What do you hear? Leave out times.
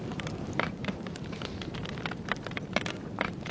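Wood campfire crackling, with many irregular sharp snaps over a low steady rush of the flames.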